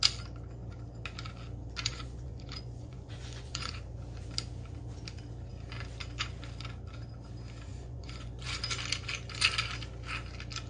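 Scattered small clicks and taps of hands fitting a screw and mounting bracket onto a bicycle headlight, with a quick flurry of clicks near the end, over a steady low hum.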